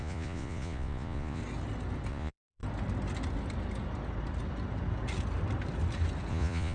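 Aluminium foil crinkling as a wrapped food parcel is handled and opened, over the steady low hum of a car idling. The sound cuts out briefly about two seconds in.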